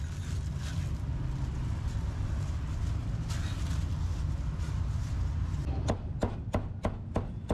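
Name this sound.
cleaver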